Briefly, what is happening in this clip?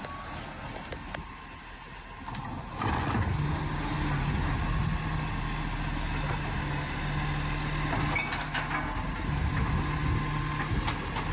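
Automated side-loader garbage truck working close by.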